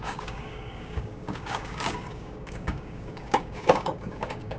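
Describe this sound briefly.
Crinkling foil wrappers of trading-card packs and the cardboard of a hobby box being handled, as packs are pulled out and set down: an irregular run of short crackles and taps.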